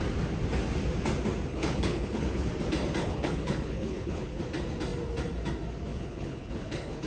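New York City subway 4 train running on the rails: a loud steady rumble with the uneven clatter of wheels over rail joints and a faint whine underneath.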